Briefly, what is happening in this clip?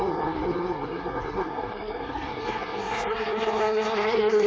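600cc racing motorcycle engines at high revs giving a steady, high-pitched wail whose pitch drifts slightly up and down.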